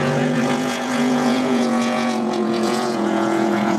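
Offshore racing powerboat running flat out past the shore, its engines giving a loud, steady drone whose pitch sags slightly past the middle.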